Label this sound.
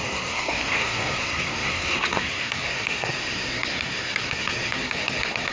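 toy train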